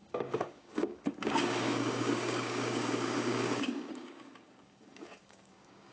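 Robot Coupe food processor pulsed in two or three short bursts, then run steadily for about two and a half seconds before winding down, blending a wet jerk marinade of onions, scotch bonnets, spices, honey and liquid.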